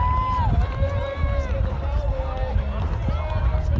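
Spectators' voices calling out and talking, held and gliding in pitch, over a steady low rumble of wind on the microphone.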